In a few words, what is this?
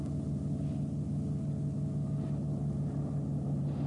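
diesel locomotive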